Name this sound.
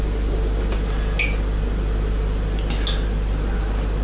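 pencil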